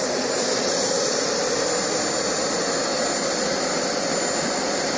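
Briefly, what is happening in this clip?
Small PSTJETS turboshaft turbine driving a generator, running steadily.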